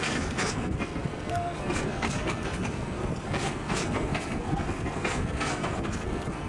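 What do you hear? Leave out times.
Train running along the track: a steady rumble with repeated clatter of wheels over rail joints.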